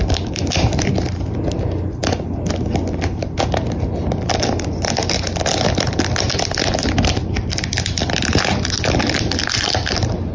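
Foil Yu-Gi-Oh! booster pack wrapper being crinkled and torn open by hand, in bursts of sharp crackling. The crackling is loudest near the end and then stops.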